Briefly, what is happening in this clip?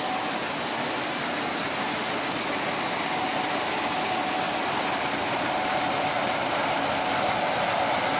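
Gleaner S97 combine and the tractor beside it running while harvesting corn and unloading through the combine's auger into a grain cart, a steady mechanical noise.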